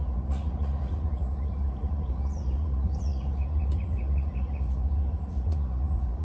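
Birds chirping outside over a steady low rumble: two quick downward-sweeping chirps about two and a half seconds in, then a fast run of about seven short notes.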